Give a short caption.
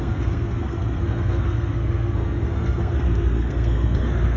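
Steady low rumble of wind buffeting the microphone, with a faint steady hum underneath.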